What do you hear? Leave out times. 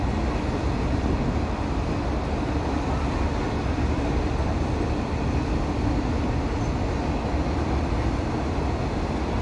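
A freight train's open box wagons rolling past at a steady speed, with a continuous rumble of steel wheels on the rails.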